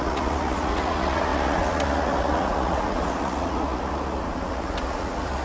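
Steady road traffic rumble that swells about one and a half seconds in, as a vehicle passes, then eases off, with a few faint high ticks.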